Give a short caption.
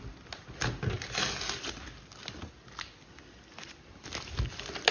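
Purple slime made from clear slime mixed with makeup and clay, being stretched, pulled and kneaded by hand: irregular sticky crackles, pops and squishes.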